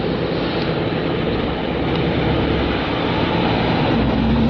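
1953 Oldsmobile Super 88's 303-cubic-inch V8 running as the car rolls slowly forward, a steady low engine note over a hiss. A slightly higher steady tone joins about four seconds in.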